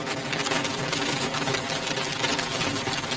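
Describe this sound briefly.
Rain beating steadily on a glass windowpane: a dense, even patter of countless drop ticks, with a low steady hum underneath.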